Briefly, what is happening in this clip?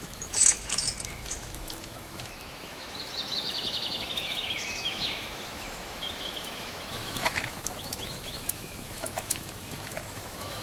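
Birds chirping and trilling throughout, with a few sharp knocks.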